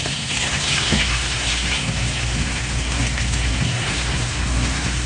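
Pieces of turmeric-marinated boal (wallago catfish) shallow-frying in hot oil in a non-stick frying pan, the oil sizzling and crackling steadily around the fish.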